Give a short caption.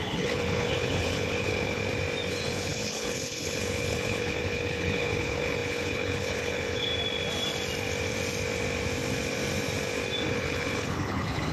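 2 hp trolley-type electric high-pressure washer running, with a steady whine and the hiss of its foam cannon spraying.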